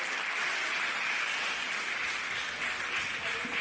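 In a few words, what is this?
applause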